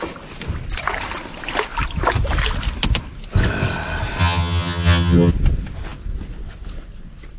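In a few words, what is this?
fish splashing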